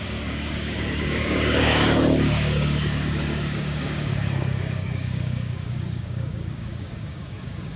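A motor vehicle passing by: a low engine hum swells to a peak between one and a half and two and a half seconds in, its higher noise sliding down in pitch as it passes. A second low swell follows about four and a half seconds in, and then it fades.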